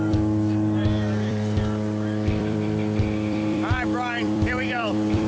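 Steady drone of a jump plane's engines heard inside the cabin during the climb, with a voice calling out briefly about three and a half seconds in.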